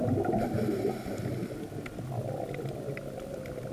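Muffled underwater noise picked up by a GoPro Hero3 inside its waterproof housing: a low rumble that fades over the first two seconds, with scattered faint clicks.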